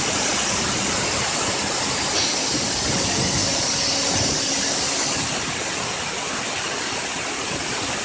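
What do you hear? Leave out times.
Cookware inner-polishing machine running: a sisal polishing wheel on an electric motor shaft spinning against the inside of an aluminium pot as the pot turns in its chuck. It makes a loud, steady hiss over the motor's run, with a faint hum that fades in and out.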